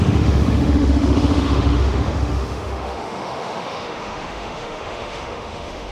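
A motor vehicle's engine rumbles close by, then fades away about two and a half seconds in, leaving steady street traffic noise.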